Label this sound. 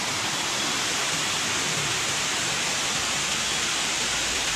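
floodwater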